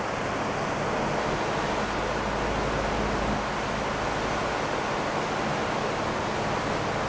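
A steady rushing noise, with a faint low hum beneath it.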